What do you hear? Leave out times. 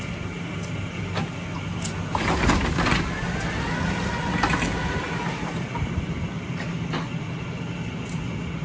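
Stationary Eurotram tram at a stop, its onboard equipment humming steadily.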